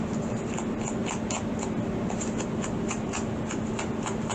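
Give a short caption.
Small irregular clicks and ticks of a paper cut-out being handled and a wooden-handled ink blending tool being dabbed and rubbed along its edges, over a steady low hum.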